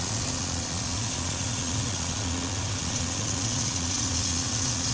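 Ten-wheeler diesel dump truck's engine idling steadily.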